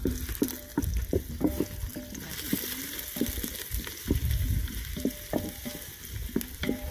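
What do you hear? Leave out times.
Chopped red onions sizzling in an aluminium pot over a wood fire while a wooden spoon stirs them, knocking against the pot again and again so that the metal rings briefly after each knock.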